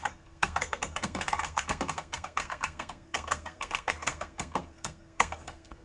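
Typing on a computer keyboard: a quick run of keystrokes that thins to a few single key presses near the end.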